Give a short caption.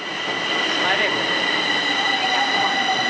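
Bucharest metro train pulling into an underground station and slowing.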